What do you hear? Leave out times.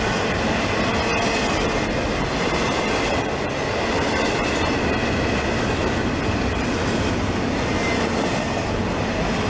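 Intermodal freight train's cars passing at speed: steady, loud rumble and clatter of steel wheels on the rails.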